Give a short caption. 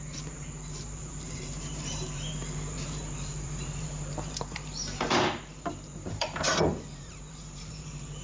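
A hand smooth file stroking along the edge of a metal plate clamped in a bench vise.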